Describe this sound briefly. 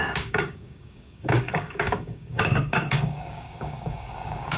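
Aluminium drinks can being squeezed and handled to pour: scattered, irregular clicks and crackles, some coming in quick clusters.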